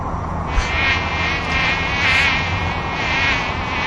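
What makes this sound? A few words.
mosquito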